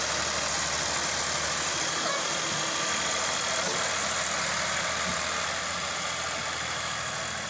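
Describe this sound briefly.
Massey Ferguson tractor's diesel engine running steadily at idle.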